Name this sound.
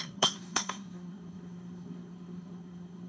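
spoon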